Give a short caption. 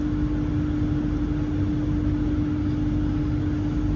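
Passenger train running, heard from inside the carriage: a low rumble with a steady hum.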